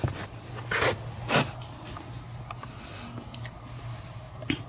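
A chorus of night insects trilling steadily on one high pitch, with a few brief soft knocks about a second in and near the end.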